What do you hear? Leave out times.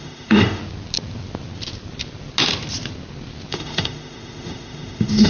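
Handling noise from a small stepper motor and its wire leads being set down and moved about on a tabletop: scattered light clicks and taps.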